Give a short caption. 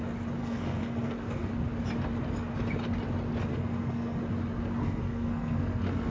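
Miniature park train running along its narrow-gauge track: a continuous rumble of wheels on rails with light clicks.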